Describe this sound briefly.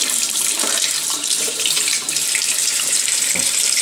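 Tap water running in a steady stream onto a stripped die-cast toy car body in a stainless steel sink, rinsing off paint stripper.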